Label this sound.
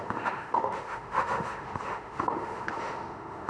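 tennis ball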